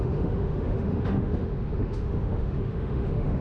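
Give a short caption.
Steady low rumble of wind buffeting the microphone high up on an open-air observation deck, with a few faint short high chirps.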